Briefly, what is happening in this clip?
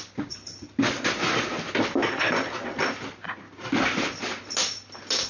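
Maine Coon cat scrambling and pouncing in and around cardboard boxes on a wood floor, making irregular bursts of scratching, rustling and knocks.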